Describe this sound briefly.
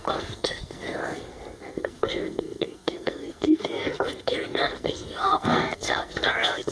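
A child whispering close to the microphone, with many short clicks scattered through it.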